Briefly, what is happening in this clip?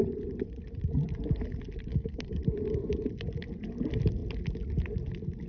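Muffled underwater noise picked up by a submerged camera: a loud, uneven low rumble of water moving around the microphone, with a faint crackle of small clicks over it.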